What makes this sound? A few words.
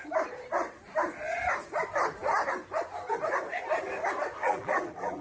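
dog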